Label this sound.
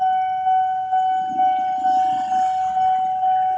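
crossing bell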